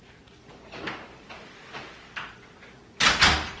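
A few faint footsteps, then a door banging shut near the end: two sharp knocks close together.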